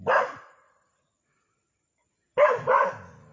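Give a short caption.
A small dog barking repeatedly at a scarecrow, as if at a stranger.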